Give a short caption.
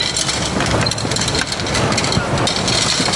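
Badminton rackets clattering and knocking together as they are dropped into a wicker basket, many light knocks and rattles over a general crowd din.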